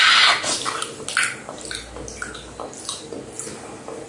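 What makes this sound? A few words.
human voice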